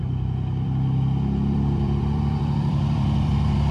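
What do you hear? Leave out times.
A motor vehicle's engine running and pulling away.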